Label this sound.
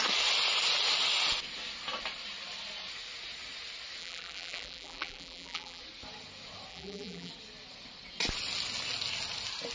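frying food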